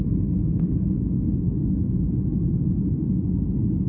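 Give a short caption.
Steady, loud engine rumble of a Boeing 737 jet airliner as heard inside the passenger cabin, with the engines at high thrust during the climb just after take-off.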